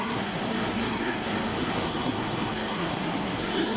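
Steady, even background noise with no words and no distinct events.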